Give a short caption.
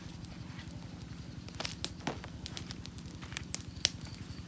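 Wood campfire crackling, with scattered sharp pops.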